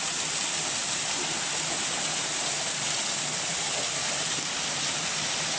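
A small waterfall cascading down a rock face makes a steady, even rush of falling water.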